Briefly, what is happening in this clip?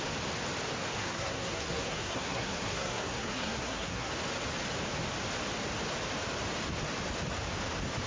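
Pyramid Creek's granite cascade and waterfall rushing close by: a loud, steady roar of white water.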